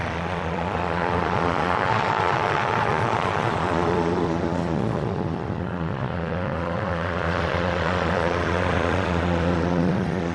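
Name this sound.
diesel locomotive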